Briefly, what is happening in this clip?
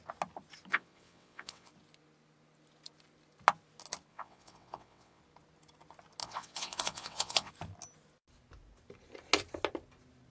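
Hands loading 12-gram CO2 cartridges into air pistols: irregular clicks and small metallic clatter as magazines, grip panels and cartridge screw caps are handled, turned and snapped into place, with a few denser bursts of rattling.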